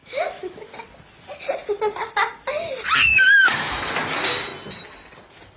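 A person's wordless vocal sounds in short, uneven bursts. A little past three seconds in, a rushing hiss follows for about a second and a half.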